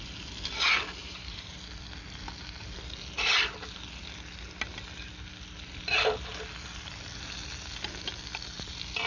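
Fish sizzling on a charcoal grill, with three short scrapes of a metal spatula as the cooked bass is lifted off the grate onto a plate.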